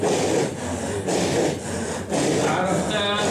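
A circle of men chanting dhikr in loud, rasping rhythmic breaths on a steady beat, the breath-chant of a Sufi hadra. A man's singing voice comes back in near the end.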